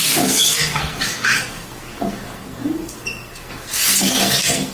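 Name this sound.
water tap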